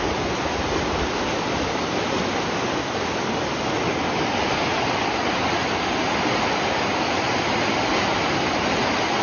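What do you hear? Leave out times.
River rapids: white water rushing steadily over rocks.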